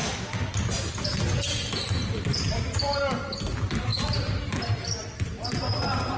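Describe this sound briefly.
Basketballs bouncing repeatedly on a hardwood gym floor, with players' voices and short sneaker squeaks, all echoing in a large gym hall.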